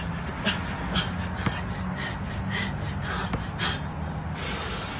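Short, sharp exhaled breaths, about two a second, from a person working through fast bar dips. A longer breathy rush follows about four and a half seconds in.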